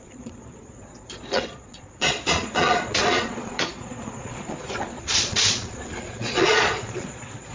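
A person chewing a large mouthful of fried rice, with irregular breathy mouth noises and rustles.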